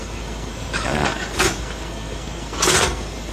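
A few brief rustles and knocks from hands handling freshly picked cacao pods among the leaves, the loudest about two and a half seconds in, over a steady low rumble.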